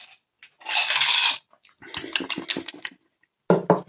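Ice cubes clinking against a glass tumbler of brandy, a run of quick clinks and taps, after a short slurping sip about a second in.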